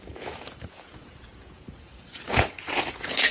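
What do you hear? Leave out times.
Hands kneading, squeezing and folding thick glossy slime.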